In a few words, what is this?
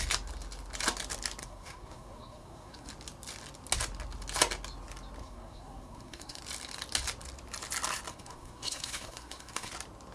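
card pack wrapper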